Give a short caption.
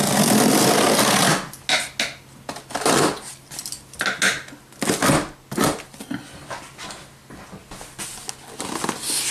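A cardboard laptop shipping box being cut open with scissors and handled.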